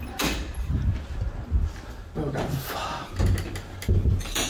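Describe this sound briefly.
Footsteps on a hard floor with a handful of sharp knocks and clicks.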